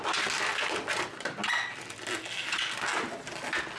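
Latex modelling balloons squeaking and rubbing against each other as they are twisted and bent by hand into loops, in a string of short, irregular crunchy squeaks.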